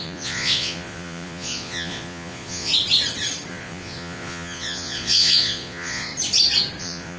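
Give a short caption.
Songbirds chirping: many short, high chirps and quick little calls that come again and again at irregular intervals, over a faint steady background.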